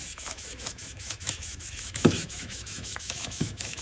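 Cotton pad rubbing and wiping over the lid of a makeup palette, a soft scratchy rubbing with small ticks. There is a louder knock about two seconds in and a lighter one later.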